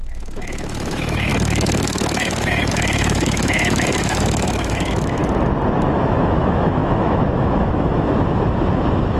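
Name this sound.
car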